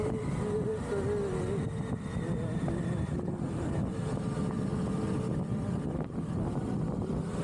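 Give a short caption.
The engine of a vehicle being ridden, running steadily on the move, its pitch drifting up and down as the speed changes, over a dense rush of road noise.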